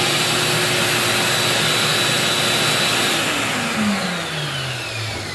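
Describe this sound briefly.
Vacuum suction machine drawing through a hose seated in a bathroom floor drain, running steadily.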